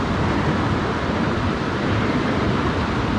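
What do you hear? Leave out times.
Steady rush of a river rapid flowing over rocks.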